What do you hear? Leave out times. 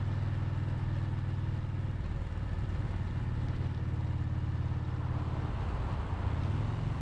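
Motorcycle engine running steadily at cruising speed, heard from the rider's seat.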